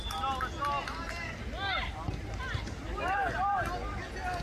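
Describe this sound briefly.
Players and sideline spectators shouting short calls across a soccer field during open play, over a steady low rumble.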